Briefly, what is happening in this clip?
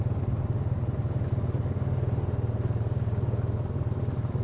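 Honda ATV engine running steadily at trail speed, heard from on board the machine.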